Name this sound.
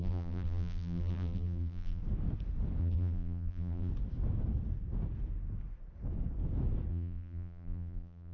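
wind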